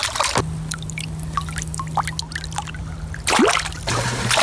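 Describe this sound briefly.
A hooked largemouth bass thrashing and splashing at the water's surface beside a kayak. The splashes come in irregular bursts.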